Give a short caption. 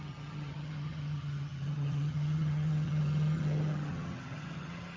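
Off-road UAZ-469 jeep's engine working under load on a climb.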